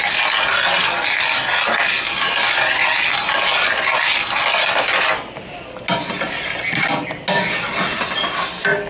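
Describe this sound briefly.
Metal spoon stirring a thick cream-and-cheese Alfredo sauce in a stainless steel skillet: a steady run of quick scraping strokes against the pan.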